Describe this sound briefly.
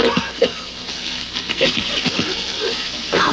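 Two men coughing and choking over and over in thick smoke, with short strained vocal gasps between the coughs.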